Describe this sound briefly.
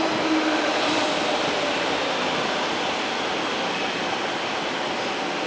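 Electric metro or commuter train moving along the platform, several whining tones from its traction equipment falling slowly in pitch over the noise of the wheels, as a train does when slowing to a stop.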